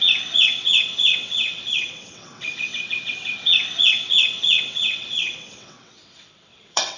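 A songbird singing two identical phrases, the second starting about two and a half seconds in. Each phrase opens with a few short notes, then runs into about six clear, downslurred whistled notes at roughly three a second.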